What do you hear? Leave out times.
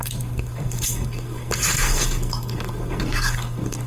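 Close-up, wet chewing of a mouthful of sauced, cheese-topped fries, with occasional clicks and scrapes of a metal fork on a foil-lined tray. A steady low hum runs underneath.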